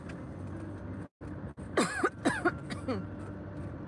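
A person coughs about three times, a little after halfway, over the steady hum of a car's cabin while driving. The sound drops out completely for a moment just before the coughs.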